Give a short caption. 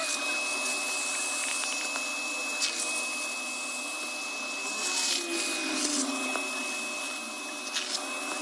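Household vacuum cleaner, filter removed, running steadily with a high motor whine as its plastic nozzle is drawn over a soaked fabric car seat, sucking out the dirty rinse water. A couple of brief clicks from the nozzle on the seat.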